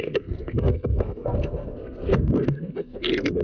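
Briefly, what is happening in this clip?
Swimming-pool water heard by a submerged camera: muffled churning and bubbling of water.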